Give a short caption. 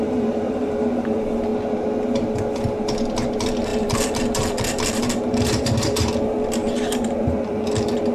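Grainfather's recirculation pump running with a steady hum while wort pours from the return pipe and trickles back down into the mash.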